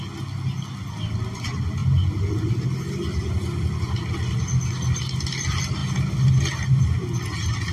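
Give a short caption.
Inside a New Flyer XN40 city bus under way: the Cummins Westport L9N natural-gas engine and Allison automatic transmission running, the engine note rising and falling as the bus pulls away and changes gear, over road noise.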